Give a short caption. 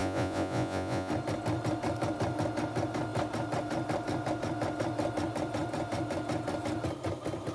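CNY E960 computerized embroidery machine stitching a design in a rapid, even rhythm.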